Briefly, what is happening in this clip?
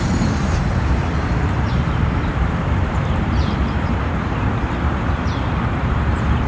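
Steady low rumble of distant road traffic.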